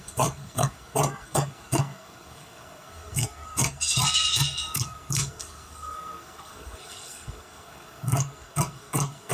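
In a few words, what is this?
scissors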